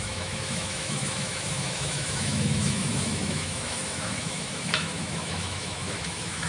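Hot oil sizzling steadily in a wok as opak crackers deep-fry, with one brief click about four and a half seconds in.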